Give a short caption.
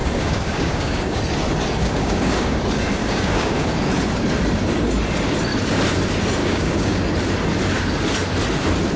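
Freight train of covered hoppers, tank cars and boxcars rolling past close by, its steel wheels making a steady, loud rumble and clatter on the rails.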